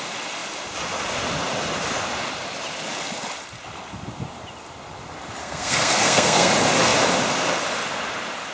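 Small waves breaking and washing up a shingle beach. A bigger wave crashes about five and a half seconds in, the loudest part, then slowly dies away. Wind buffets the microphone.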